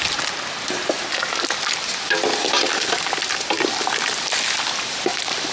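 Scattered clinks and knocks of metal cooking pots and utensils, a few of them ringing briefly, with the sharpest knock a little after five seconds in.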